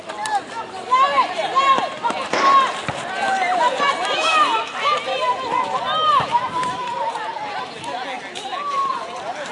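Young netball players calling and shouting to each other during play, in many short, high-pitched calls.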